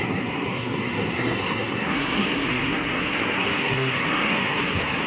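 Heavy surf: large waves breaking and washing through the shallows in a steady rush.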